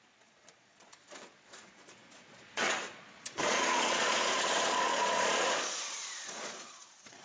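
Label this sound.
jigsaw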